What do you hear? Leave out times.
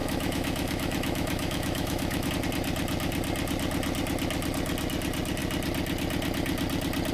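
Universal 5411 two-cylinder marine diesel idling steadily with a rapid, even diesel clatter.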